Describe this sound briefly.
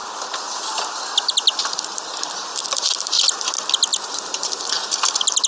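Small birds pecking at peanuts in a wire-mesh feeder: scattered sharp taps and clicks.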